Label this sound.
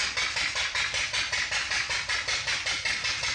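pulsing hiss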